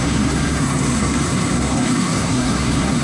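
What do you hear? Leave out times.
Steady engine and airflow noise of an aircraft in flight, heard from inside its cockpit: a constant low hum under a wide hiss.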